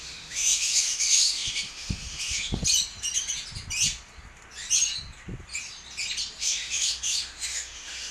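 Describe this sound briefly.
Small birds chirping and twittering in quick, irregular bursts.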